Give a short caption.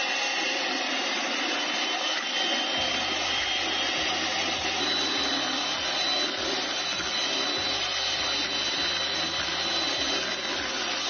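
Electric hand mixer running at high speed, its steel beaters whipping eggs, sugar and water in a plastic bowl until the mix is thick and foamy.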